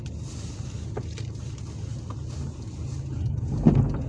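Steady engine and road noise heard from inside a moving car's cabin, with tyre hiss from the wet road. Two short, louder sounds stand out about three and a half seconds in and again just before the end.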